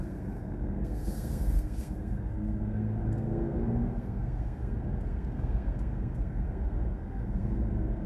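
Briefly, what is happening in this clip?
BMW i4 M50 electric car driving, heard from inside the cabin: a steady low rumble of road and tyre noise.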